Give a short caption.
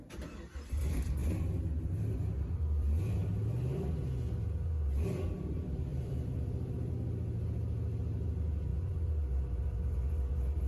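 Built 5.3-litre LS V8 in a shop truck starting up: a short crank.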